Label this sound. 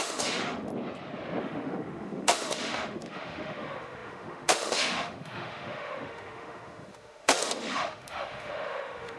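rifle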